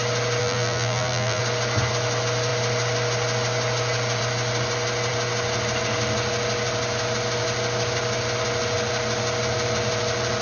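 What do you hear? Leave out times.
Milling machine spindle running with an end mill cutting a slot through the wall of a metal shotgun-brake tube.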